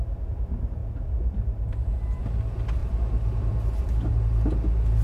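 A low, steady rumble that grows gradually louder, with a few faint clicks.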